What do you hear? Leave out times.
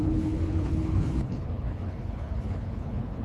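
City bus underway, heard from inside the cabin: a steady low rumble of engine and road noise.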